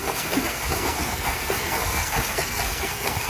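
Toddler kicking its legs while swimming on its back in a pool, feet splashing the water continuously.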